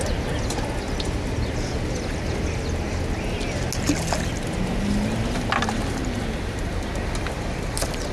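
A few light clicks as a longline's hooks and line are handled against a plastic crate while a knot is worked out of the line, over a steady low rumble.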